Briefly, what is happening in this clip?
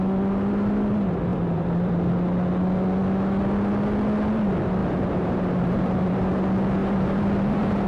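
Vehicle engine heard from an onboard camera, pulling up through the gears.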